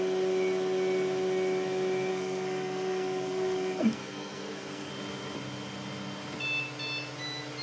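Flashforge Creator Pro 3D printer's stepper motors whining at one steady pitch for about four seconds, then sliding down in pitch and stopping, with a lower hum carrying on. In the last few seconds the printer plays a run of short high beeps, the signal that the print has finished.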